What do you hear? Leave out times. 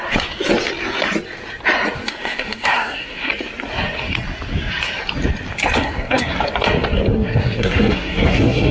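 Mountain bike riding a rough dirt trail.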